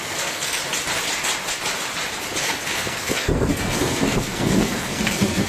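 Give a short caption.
Heavy rain mixed with hail pelting the ground, a dense steady hiss peppered with quick pattering hits.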